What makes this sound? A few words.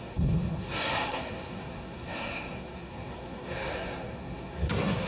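door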